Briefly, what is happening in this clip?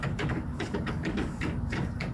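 Chickens pecking at a hard surface: many quick, irregular taps that come in runs.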